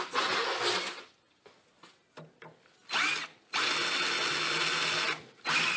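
Cordless drill with a 21/64-inch twist bit drilling out a broken M8 bolt in rusty steel, making room to tap for a Heli-Coil thread insert. A few short scraping handling noises come first; about halfway through the motor spins up with a rising whine and runs steadily, stops briefly, then runs again.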